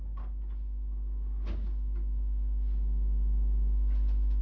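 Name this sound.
electrical hum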